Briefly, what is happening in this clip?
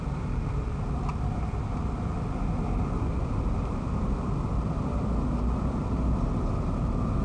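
Steady car-cabin noise while driving at road speed: engine and tyre rumble with wind coming in through an open window.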